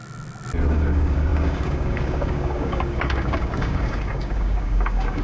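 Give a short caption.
Off-road 4x4's engine running low and steady as the vehicle pushes through dense dry brush, with branches scraping and snapping against the bodywork in short sharp cracks.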